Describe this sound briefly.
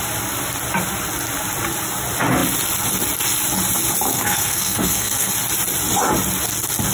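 Onion-tomato masala sizzling in oil in a kadai, a steady hiss.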